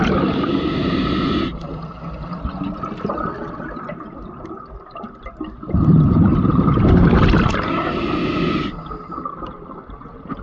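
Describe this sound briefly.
A scuba diver breathing through a regulator underwater.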